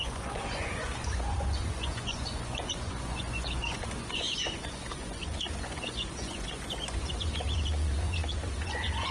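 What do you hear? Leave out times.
Ducklings and chicks peeping faintly as they feed: many short high chirps scattered throughout, with a couple of lower calls, over a steady low rumble.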